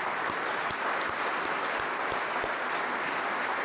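Applause from a roomful of people clapping. One nearby pair of hands claps sharply above the rest, about three claps a second, until a little past halfway.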